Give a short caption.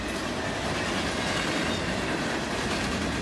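A long freight train of open-top coal hoppers passing at speed: a loud, steady rumble and clatter of steel wheels over the rail joints.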